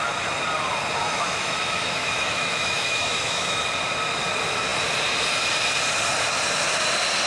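F-35C's single F135 turbofan engine whining at low power as the jet taxis, several steady high tones over a rushing hiss, growing slowly louder toward the end.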